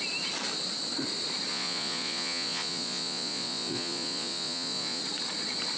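Steady high-pitched insect chorus, an unbroken drone in two pitch bands, with a couple of faint clicks.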